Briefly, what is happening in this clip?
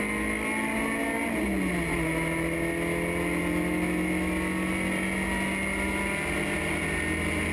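Vintage race car's engine heard from inside the open cockpit under racing load.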